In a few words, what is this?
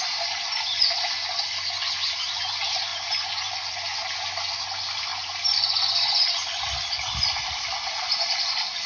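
water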